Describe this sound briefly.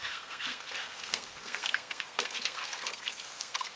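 Puppies splashing, sloshing and lapping at the water in a shallow plastic clamshell paddling pool, in irregular bursts, with a short puppy whimper now and then.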